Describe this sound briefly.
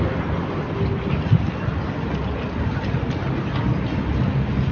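Wind buffeting the microphone and tyre noise from a bicycle rolling along a concrete street, a steady low rumble.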